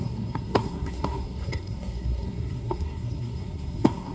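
Tennis ball being struck by racquets and bouncing on a hard court: sharp single pops, the loudest one under a second in and another near the end, with fainter knocks between.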